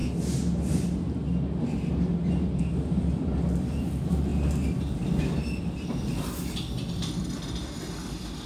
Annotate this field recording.
Lillevann, Oslo: Oslo T-bane (Oslo metro) announcements at Lillevann stop.